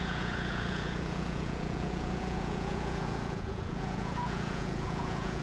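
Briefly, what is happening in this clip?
Go-kart engine running at speed, heard from onboard the kart, its pitch rising and falling gently as it laps the track.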